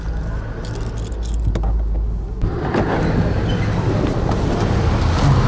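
Clicks of a car door being unlatched, then the door swung open. Partway through, the noise of passing street traffic rises sharply as the cabin opens to the road.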